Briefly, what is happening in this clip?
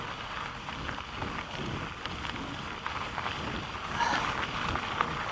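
Wind buffeting the microphone of a handlebar camera on a fast mountain-bike descent. Under it, the tyres roll over loose dirt and rock and the bike rattles with many small clicks.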